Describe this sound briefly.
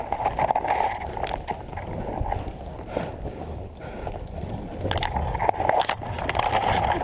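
Dry leaves crunching and brush and twigs snapping and scraping as a person pushes on foot through a thicket, with many quick crackles and rustles.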